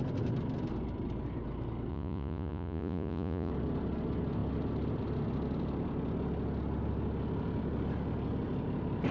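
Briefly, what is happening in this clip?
Fishing boat's engine running at a steady idle, a low hum under the deck.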